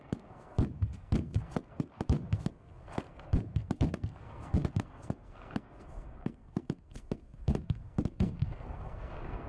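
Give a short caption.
Fireworks going off.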